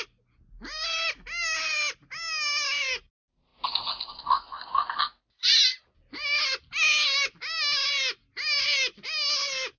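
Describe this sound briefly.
A series of short pitched animal calls, each falling slightly in pitch, coming in groups of two to four with brief silent gaps.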